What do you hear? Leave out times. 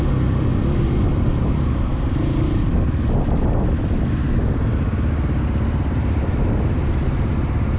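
Husqvarna dirt bike engine running while riding over sand, its pitch rising and falling with the throttle, with wind rush on the microphone.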